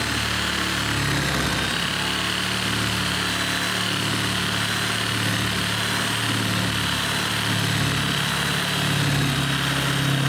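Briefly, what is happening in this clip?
A reciprocating saw with a long bi-metal wood blade cutting through a tough, seasoned log. The motor runs steadily under load throughout the cut.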